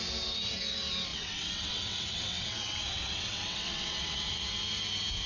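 Small quadcopter drone's motors and propellers whining in flight, heard close up from its own onboard camera, the pitch wavering slightly as the drone adjusts its speed.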